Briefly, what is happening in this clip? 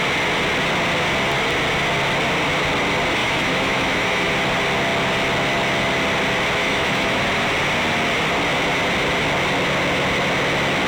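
Small drone's electric motors and propellers buzzing steadily, picked up loud and distorted by its own onboard camera, the pitch wavering a little as it flies.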